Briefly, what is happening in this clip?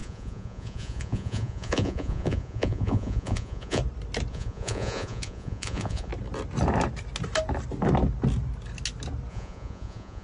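Hands fitting aftermarket turbo-style AC vents into a plastic dash trim bezel: scattered plastic clicks, knocks and rattles as the vents are pushed in and twisted until they click into place, over a steady low hum.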